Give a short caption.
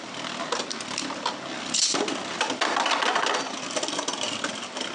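Two Beyblade Burst tops, Brutal Luinor and Geist Fafnir, whirring as they spin in a clear plastic stadium. They clack and rattle in repeated bursts of collisions against each other and the stadium wall, with quieter spells of steady spinning between.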